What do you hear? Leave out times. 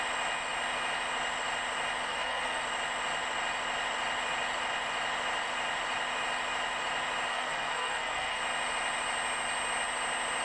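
Hydraulic pump of a radio-controlled scale excavator running, a steady high whine that holds the same pitch as the excavator digs.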